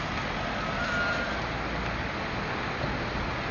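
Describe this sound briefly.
Steady engine and ramp noise in edited segments. It opens as a hum with two steady low tones.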